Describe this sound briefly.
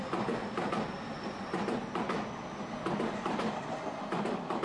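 Odakyu electric commuter train running through the station at speed, its wheels clacking over rail joints in quick irregular strokes.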